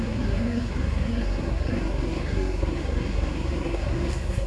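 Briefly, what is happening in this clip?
ISUZU light truck's diesel engine idling steadily inside a steel shipping container.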